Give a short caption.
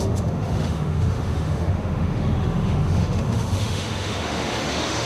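Car cabin noise while driving: a steady low rumble of engine and tyres on the road.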